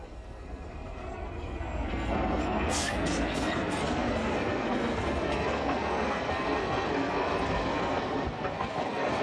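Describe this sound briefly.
WAP-4 electric locomotive and its Garib Rath Express coaches passing at speed. A rumble swells as the locomotive nears.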